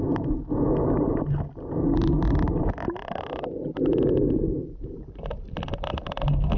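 Muffled underwater rushing picked up by a camera held below the surface, swelling in repeated bursts about a second long with short gaps between. Scattered sharp clicks run through it.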